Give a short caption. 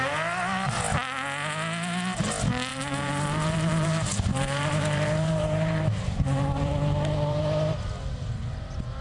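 Off-road rally prototype's engine at full throttle as it accelerates across grass.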